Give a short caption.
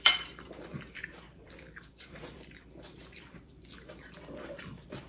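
Noodle slurping and chewing, with forks and spoons clicking against ceramic bowls.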